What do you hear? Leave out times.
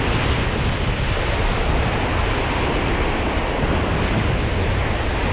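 Strong wind blowing over the microphone: a loud, steady rush with heavy low buffeting and no break.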